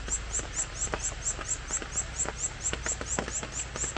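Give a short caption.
Red-eared parrotfinch nestlings begging from the nest as the adult feeds them.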